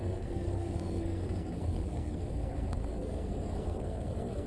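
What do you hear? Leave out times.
2009 Ford Mustang GT's 4.6-litre V8 heard from inside the car while lapping a race track.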